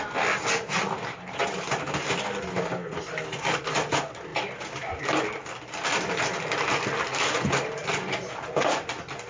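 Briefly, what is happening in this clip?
Scattered clicks and knocks of things being handled.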